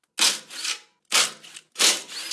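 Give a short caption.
Metal parts knocking and clinking as the bearing housing and the broken-apart remains of the impeller-shaft bearing are worked off a snowblower's shaft by hand.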